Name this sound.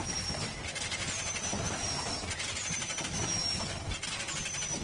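packaging machine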